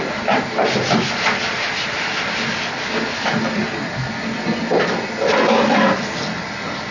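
A small dog scuffing and rubbing at a fuzzy scarf on carpet: a few short scratchy rustles, then a louder pair of rubbing noises about five and a half seconds in.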